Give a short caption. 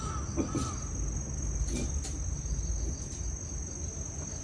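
Steady high-pitched insect chorus, crickets trilling continuously, with a few short faint chirps in two brief clusters.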